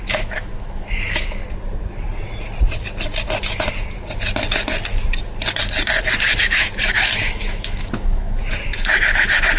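Kitchen knife drawn along the bones of a black sea bream as a fillet is cut free, rasping in a series of strokes, the longest in the middle and another near the end.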